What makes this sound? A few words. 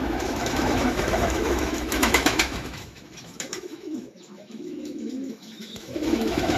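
pigeon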